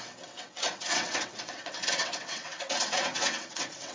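Metal mesh grease filter being slid into its slot in the underside of a Samsung over-the-range microwave: irregular scraping and rubbing with a few light knocks, starting with a sharp knock and dying away near the end.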